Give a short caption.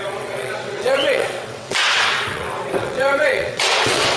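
Baseball batting practice in a cage.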